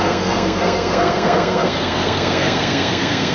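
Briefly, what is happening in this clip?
Steady running hum of a Mori Seiki NHX 8000 horizontal machining centre.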